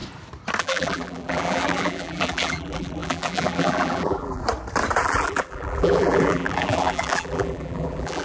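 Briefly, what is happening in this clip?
Skateboard wheels rolling over concrete and asphalt, with many sharp clacks of the board being popped and landing on tricks.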